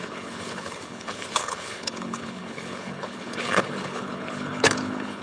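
About four sharp clicks and knocks from the van's roof tent being packed away by hand, the last one the loudest, over a low steady hum.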